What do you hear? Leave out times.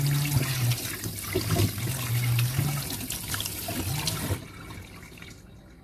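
Tap water running and splashing over fish heads in a plastic colander in a steel sink, with small wet knocks as hands rub and turn them. A low hum comes and goes underneath.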